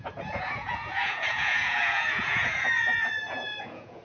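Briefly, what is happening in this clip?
Gamecock roosters crowing, several calls overlapping.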